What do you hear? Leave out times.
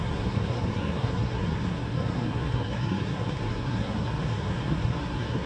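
Biosafety cabinet blower running, a steady storm-like rush of air with a low hum under it. A few faint clicks stand out against it.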